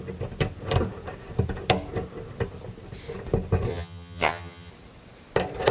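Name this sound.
plastic bracket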